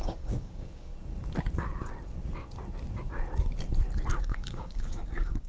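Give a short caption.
Samoyed puppy biting a piece of melon off a metal fork and chewing it right at the microphone.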